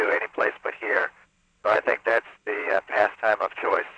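Speech over a radio link, the voice thin and cut off above the middle of the range.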